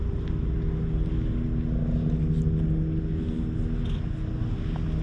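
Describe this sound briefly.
Cat purring steadily while being stroked, a low, even drone.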